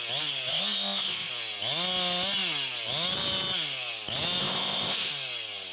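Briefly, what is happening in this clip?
Husqvarna 390 XP two-stroke chainsaw cutting through a felled teak log.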